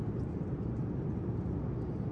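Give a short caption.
Steady low rumble of a moving vehicle heard from inside the cabin, even in level with no breaks.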